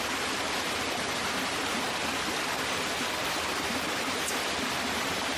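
Steady rushing of flowing water from a stream, an even noise with no rises or breaks.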